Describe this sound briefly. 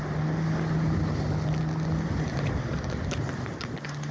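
Jet ski engine running steadily at speed, a constant drone mixed with rushing wind and water spray.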